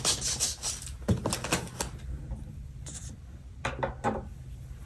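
Close-up paper handling on a planner: crisp rustles and clicks of a sticker sheet and page being handled and a sticker pressed down. The sounds are dense for the first two seconds, then come as a few scattered taps.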